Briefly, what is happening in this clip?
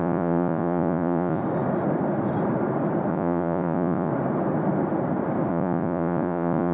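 Steady cabin noise of a JAL jet airliner at cruising altitude, about 12,000 m: an even, unbroken rush of airflow and engine noise heard from inside the passenger cabin.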